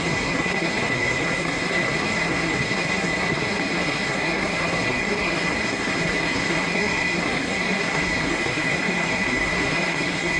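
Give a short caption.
Steady helicopter noise of turbine and rotors, with a constant high whine over it.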